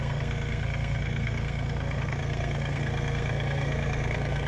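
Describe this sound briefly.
Komatsu PC35MR-2 mini excavator's three-cylinder diesel engine idling steadily.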